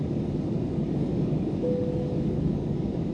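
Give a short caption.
Steady cabin noise of a jet airliner in cruise flight, the even rumble of engines and airflow heard from a window seat.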